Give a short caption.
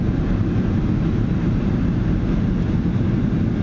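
Steady rushing airflow noise inside the closed canopy of a Blanik L-23 all-metal training glider on aerotow, a low, even rush with no changes.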